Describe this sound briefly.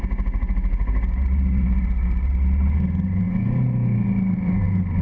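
Motorcycle engine running from the bike's own onboard camera, rising in pitch as it accelerates several times.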